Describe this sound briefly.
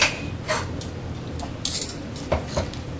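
Metal kitchen tongs clicking and tapping against a foil-lined crock pot as ribs are lifted out.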